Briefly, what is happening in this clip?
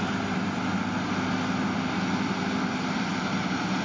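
John Deere S690i combine harvester running steadily under load while harvesting wheat: a constant engine-and-threshing hum with several steady tones.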